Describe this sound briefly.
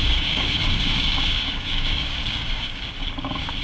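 Steady rush of wind and water around a sailboat under sail in rough open sea, with a low rumble of wind buffeting the microphone and a hiss of spray and wash that swells and eases with the waves.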